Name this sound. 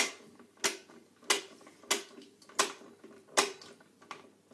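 toy game handle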